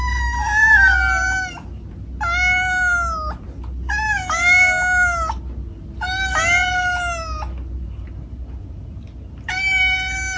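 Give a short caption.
Kitten meowing repeatedly.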